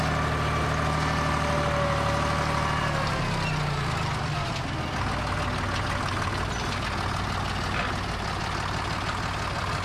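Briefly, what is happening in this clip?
Deutz 5206 tractor's three-cylinder air-cooled diesel engine, heard from inside the cab, working steadily.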